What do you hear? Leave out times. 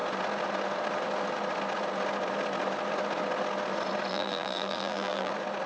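1K62 lathe running steadily while its cutter takes a roughing pass over weld build-up on a steel shaft, throwing chips.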